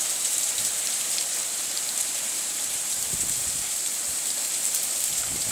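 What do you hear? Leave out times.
Heavy monsoon rain falling, a steady even hiss.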